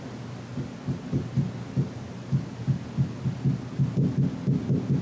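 Dry-erase marker writing on a whiteboard: a series of faint, short taps and strokes, sparse at first and coming faster from about four seconds in.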